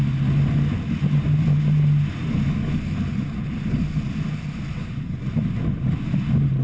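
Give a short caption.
Off-road Tacoma pickup's engine pulling hard at speed over desert dirt.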